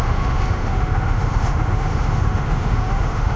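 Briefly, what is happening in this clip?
Indian Pursuit's water-cooled V-twin running under way, a steady low rumble that swells and eases off a few times.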